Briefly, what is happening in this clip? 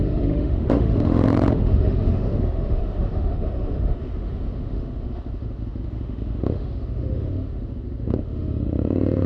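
Husqvarna Nuda 900R's parallel-twin engine running and pulling away, its revs climbing in three bursts of acceleration.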